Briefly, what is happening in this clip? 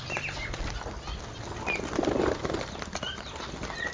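Indian ringneck parakeets flapping their wings as the flock flutters down to feed, with short chirps from the birds throughout.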